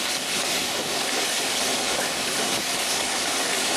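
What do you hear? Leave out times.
Steady drone of a boat's engine with a faint constant hum, under a rush of wind and water.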